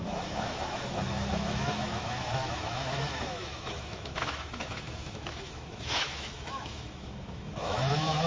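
Chainsaw engine running up in the tree, ticking over at first, then revved up and louder from about seven and a half seconds in. A brief sharp hiss comes about six seconds in.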